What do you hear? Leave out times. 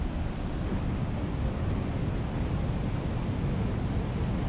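Steady roar of a swollen river's rapids rushing over rocks.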